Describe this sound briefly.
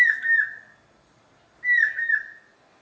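Stork-billed kingfisher calling.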